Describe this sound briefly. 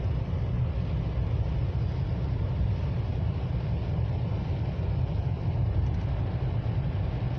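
Steady road noise heard inside a moving car's cabin: a low, even rumble of engine and tyres running on a wet, snow-covered road.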